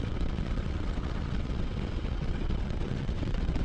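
Can-Am Spyder three-wheeled motorcycle cruising steadily at road speed: engine running with wind and road noise, heard from the handlebars.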